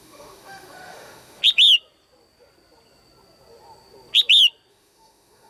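Female red-whiskered bulbul calling twice, about three seconds apart, each call a quick pair of downward-sliding whistled notes. This is the female's call, used to stir up male bulbuls or for pairing.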